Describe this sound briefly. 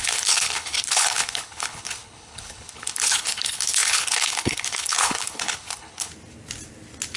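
Foil trading-card pack wrappers being torn open and crinkled by hand: irregular crackling and tearing rustles throughout, with sharp crinkles here and there.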